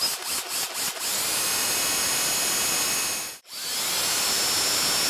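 Cordless drill boring out the mounting holes in the plastic backplate of a Tesla Wall Connector. It is uneven at first as the bit bites in, then runs steadily with a high whine, stopping briefly about three seconds in before a second run.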